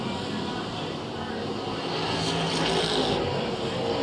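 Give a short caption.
Distant dirt late model race cars' V8 engines running on the oval, faint.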